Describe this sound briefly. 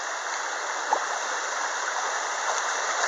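Rushing river water heard from a kayak running riffles and small rapids.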